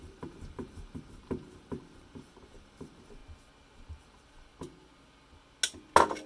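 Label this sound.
screwdriver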